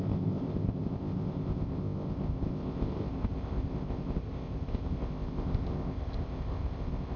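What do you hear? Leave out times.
Wind buffeting the microphone: a steady low rumble throughout, with a few faint ticks.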